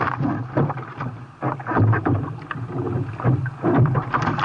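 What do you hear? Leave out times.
Seawater rushing and splashing around a kayak playing in waves, with repeated short splashes of paddle strokes and breaking water. The sound surges up and down throughout.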